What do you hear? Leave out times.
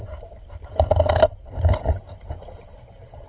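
Underwater sound picked up through a camera's waterproof housing.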